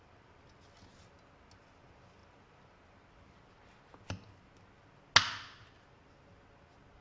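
Large kitchen knife chopping peeled sweet potato on a wooden cutting board: a few light taps, a knock about four seconds in, then a single loud, sharp chop a second later.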